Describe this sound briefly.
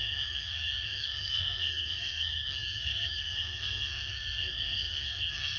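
Steady night chorus of insects and frogs: several unbroken high-pitched trills at once, with short chirps scattered over them and a few brief lower calls.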